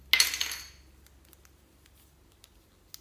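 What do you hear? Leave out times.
A plastic children's lipstick set being handled: scattered plastic clicks and crinkling as the case is worked open and lipstick tubes are taken out.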